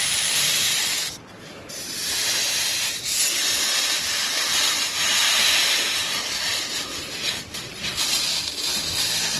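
Wet rag pressed onto a freshly soldered copper pipe joint, hissing as the water on the hot metal turns to steam, which cools the joint. The hiss dips briefly about a second in and turns rougher near the end as the rag wipes over the fitting.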